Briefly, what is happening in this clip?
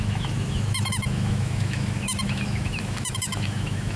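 Short bursts of high-pitched animal calls, each a quick run of repeated notes, coming several times over a steady low hum.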